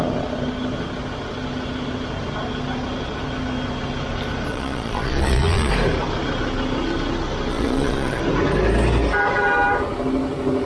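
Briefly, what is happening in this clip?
Car service yard background.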